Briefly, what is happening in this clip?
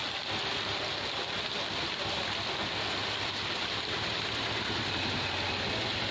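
Steady rain falling on a wet street.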